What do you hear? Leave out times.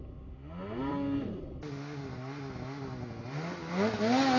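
Ski-Doo mountain snowmobile's two-stroke engine revving up and down again and again as the rider works the throttle through deep snow.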